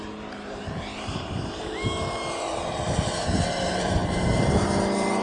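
Thunder Tiger Fury radio-controlled model plane's engine and propeller running at a steady pitch in flight, growing louder as the plane comes down for a low pass.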